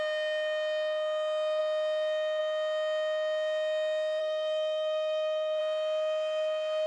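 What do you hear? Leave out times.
Federal Signal Model 7B outdoor warning siren sounding on test: it finishes winding up.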